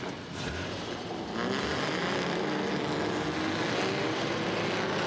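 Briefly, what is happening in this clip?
Engines of a grid of Jaguar racing saloons started and revving.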